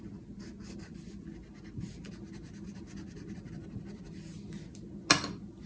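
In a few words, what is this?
crayon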